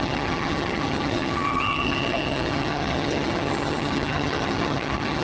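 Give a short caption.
Steady rumbling din with a low hum in an indoor soccer hall.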